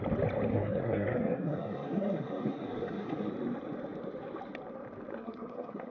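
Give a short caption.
Underwater noise picked up by a diver's camera: a continuous rush and gurgle of water.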